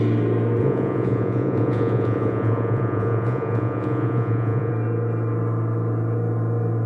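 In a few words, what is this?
gong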